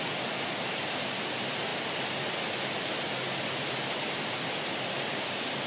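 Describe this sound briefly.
Heavy rain falling steadily: an even, unbroken hiss.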